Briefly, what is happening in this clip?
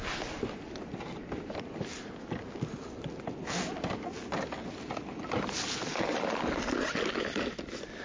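Steady rush of wind and water against a fishing kayak.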